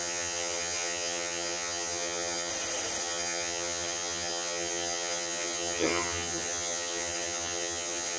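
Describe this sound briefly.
Turbine of an HVLP paint sprayer running steadily with a whine and airy hiss.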